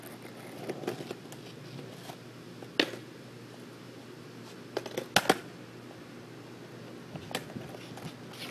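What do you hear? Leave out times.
Skateboard tricks on a concrete sidewalk.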